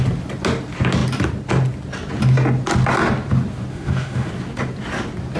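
Hard plastic dollhouse parts knocking and clicking together as a wall panel is handled and fitted onto the frame: scattered short knocks, the loudest about three seconds in, over a faint low hum.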